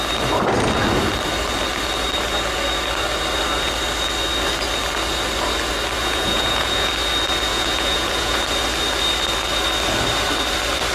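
Steam locomotive moving off slowly. One loud, short burst of steam comes about half a second in, followed by a steady hiss with a thin high tone and a few faint light clicks.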